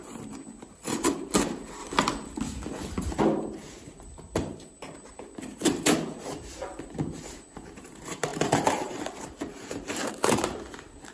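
A knife blade slicing and scraping along packing tape on a cardboard box, with the tape and cardboard tearing in irregular strokes. It stops about a second before the end.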